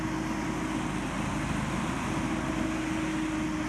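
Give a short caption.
Hurricane X3 stand-on leaf blower running as it blows leaves, its engine and fan giving a steady drone with a strong, even hum.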